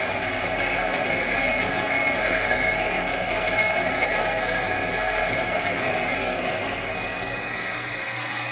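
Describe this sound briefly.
Metal lathe running steadily with a small grooving tool cutting a brass workpiece.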